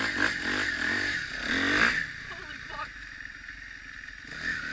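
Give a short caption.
Kawasaki KX250F four-stroke single-cylinder dirt bike engine revving up and down through the throttle while being ridden.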